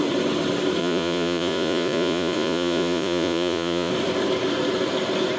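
Motor-driven disc mill grinding soaked rice and horchata ingredients into a wet paste, running with a steady mechanical hum and cutting off at the very end. The grinding plates have been tightened for a finer second pass.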